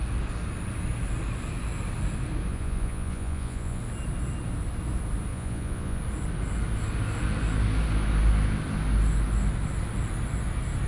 光復公園, Hsinchu City - Birds call
in the park, Birds call, Binaural recordings, Sony PCM D100+ Soundman OKM II